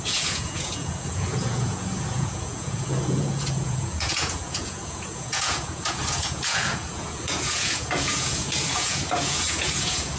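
Wooden spatula stirring and scraping whole spices and dried red chillies in a non-stick frying pan, with a light sizzle underneath and scattered sharp clicks of the spatula against the pan. The spices are being roasted until they change colour, for a masala paste.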